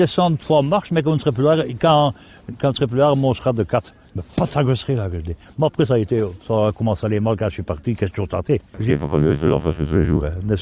Anderlues, Belgique - The coke plant - Jacques Surin
Jacques Surin
An old worker testimony on the old furnaces of the Anderlues coke plant. We asked the workers to come back to this devastated factory, and they gave us their remembrances about the hard work in this place.
Recorded with Patrice Nizet, Geoffrey Ferroni, Nicau Elias, Carlo Di Calogero, Gilles Durvaux, Cedric De Keyser.
Anderlues, Belgium, 7 March 2009